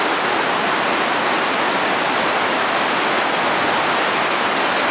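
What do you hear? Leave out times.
River water rushing steadily through the current below a dam, an even, unbroken roar of moving water.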